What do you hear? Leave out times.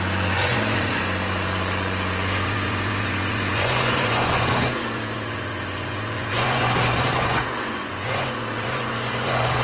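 Six-cylinder Cummins diesel engine running and being revved up and down over and over.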